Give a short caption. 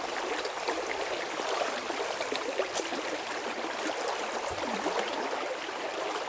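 Shallow river water running and splashing as people wade through it hauling a seine net, a steady rushing sound with no clear single events.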